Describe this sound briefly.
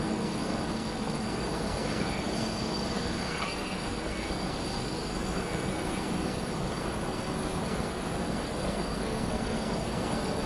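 Loud, steady airport apron noise.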